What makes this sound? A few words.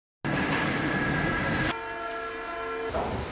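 vehicle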